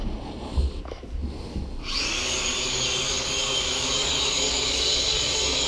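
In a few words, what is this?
toy drone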